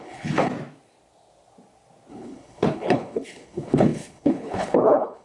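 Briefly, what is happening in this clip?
Knife slitting the packing tape on a cardboard box, with the cardboard scraping and rubbing as the box is handled and turned on the table, in several short bursts.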